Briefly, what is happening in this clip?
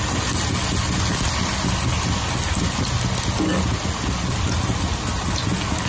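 Potato fries coated in cornflour deep-frying in hot oil in a pan, a steady bubbling sizzle. A few sharp clicks of a metal slotted spatula against the pan break through it.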